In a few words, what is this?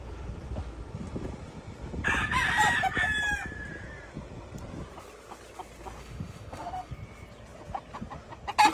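rooster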